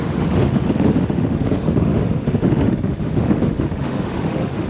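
Wind buffeting the microphone on a bass boat running at speed, over the steady drone of its Mercury 200 hp Pro XS four-stroke outboard and the hull on the water.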